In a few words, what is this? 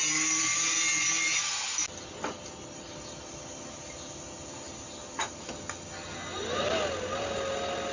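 welding arc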